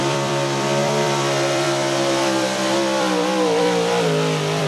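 Small-block V8 of a 4x4 pull truck running at full throttle under load as it drags the pulling sled. The engine pitch holds high and steady, then wavers up and down for about a second around three seconds in before steadying again.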